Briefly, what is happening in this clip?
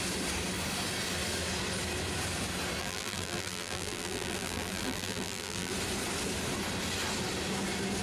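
A freight train of covered hopper cars rolling past: a steady rumble and rattle of steel wheels on rail and car bodies.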